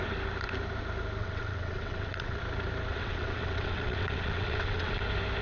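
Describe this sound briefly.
Adventure motorcycle engine running steadily while riding a rough dirt forest road, with a handful of sharp knocks from the bumpy track.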